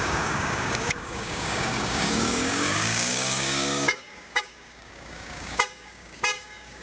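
Street traffic noise, with a car's engine rising steadily in pitch as it accelerates. The sound then drops off suddenly and a few sharp knocks with a short ringing follow.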